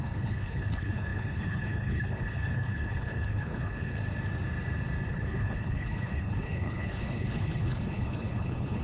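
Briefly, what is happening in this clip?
Diesel locomotives of an approaching train running under power, a low engine drone with a steady high whine above it, growing slowly louder as the train nears.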